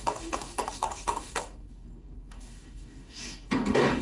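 MAC Fix+ setting spray pump bottle spritzed rapidly over the face, about four short sprays a second, stopping about one and a half seconds in. Near the end come two louder sudden noisy sounds.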